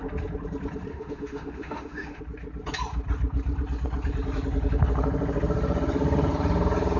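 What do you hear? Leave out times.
Engine of a small road vehicle running steadily while travelling, with low road rumble.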